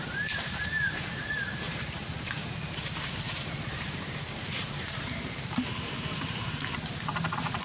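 Outdoor treetop ambience with a low steady hum and scattered clicks and rustles. Three short rising-and-falling chirp-like animal calls come in the first two seconds, and a rapid buzzy, pulsing call comes about seven seconds in.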